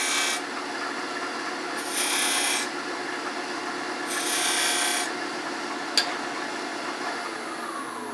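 Wood lathe running with a steady hum as a point tool scrapes three short marks into the spinning wooden screwdriver handle, marking the spacing for burn rings. A sharp click comes about six seconds in, and then the lathe's hum falls in pitch as it slows down.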